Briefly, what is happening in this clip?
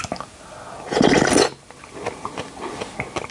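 A person chewing and biting dragon fruit close to the microphone: an irregular run of short, sharp mouth clicks and bites.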